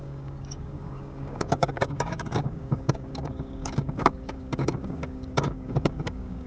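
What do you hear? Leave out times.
Socket ratchet clicking in quick runs as the bolts of a steering mounting bracket are tightened into a fibreglass boat console, with a steady low hum underneath.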